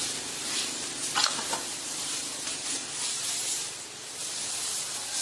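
Hay rustling and scuffing as a baby elephant shifts its weight on a man's lap in a straw bed, with a couple of brief sharper scuffs about one and a half seconds in.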